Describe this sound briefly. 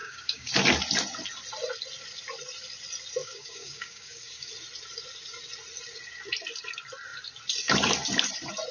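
Tap water running steadily into a sink while a person splashes it onto their face to rinse off a face mask, with several louder splashes at irregular intervals.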